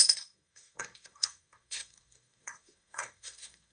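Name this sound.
spoon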